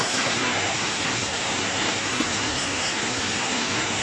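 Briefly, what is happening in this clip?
Conveyor line for tins running: a continuous, even rushing noise of belts and motors.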